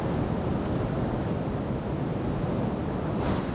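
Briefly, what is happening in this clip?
Steady rushing of river water, with a low rumble of wind on the microphone.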